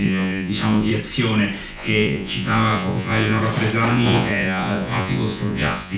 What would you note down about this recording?
“Outdoor market on Thursday in the square at the time of covid19” Soundwalk, Chapter CIV of Ascolto il tuo cuore, città. I listen to your heart, city. Thursday, June 11th 2020. Walking in the outdoor market at Piazza Madama Cristina, district of San Salvario, Turin ninety-thre days after (but day thirty-nine of Phase II and day twenty-six of Phase IIB and day twaenty of Phase IIC) of emergency disposition due to the epidemic of COVID19. Start at 11:24 a.m., end at h. 11:52 a.m. duration of recording 18’25”, full duration 28’15” *, As binaural recording is suggested headphones listening. The entire path is associated with a synchronized GPS track recorded in the (kml, gpx, kmz) files downloadable here: This soundwalk follows in similar steps to similar walk, on Thursday too, April 23rd Chapter LIV of this series of recordings. I did the same route with a de-synchronization between the published audio and the time of the geotrack because: